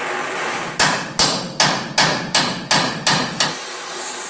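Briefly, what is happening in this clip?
Steel hammer blows on a chisel driven against a rusted timing collar on a swather auger shaft.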